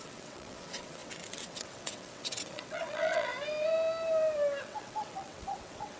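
A rooster crowing once, about three seconds in: a few short notes rising into one long held final note. Before it comes a light crackling of dry onion skin being peeled by hand, and a few soft hen clucks follow the crow.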